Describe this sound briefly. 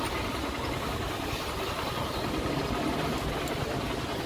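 Motor scooter riding in city traffic: a steady engine hum with road and wind noise.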